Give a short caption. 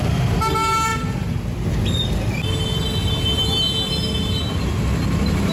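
Vehicle horns honking in street traffic.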